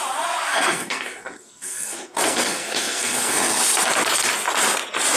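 Paper and plastic laminating film rustling and crackling as sheets are handled, starting suddenly about two seconds in after a short lull and carrying on with many small crackles.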